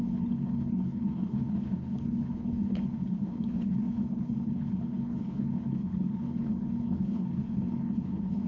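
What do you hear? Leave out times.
Steady low hum of room tone.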